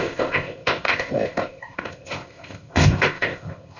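Off-camera kitchen clatter as a pan lid is fetched: a burst of knocks and rattles at the start, then a single sharp knock about three seconds in.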